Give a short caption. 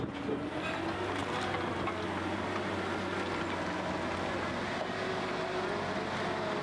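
Liebherr L566 wheel loader's diesel engine running under load, its pitch rising and falling again and again as the machine pushes and tips rubble.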